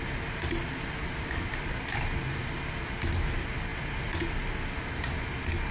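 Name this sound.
computer mouse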